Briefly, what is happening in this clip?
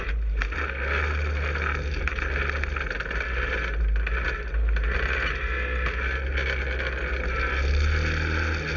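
Go-kart's 150cc engine running, changing in level through the first part.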